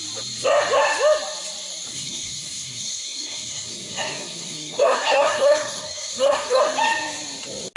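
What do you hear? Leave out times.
A dog barking in short runs of three or four quick barks, each bark dropping in pitch.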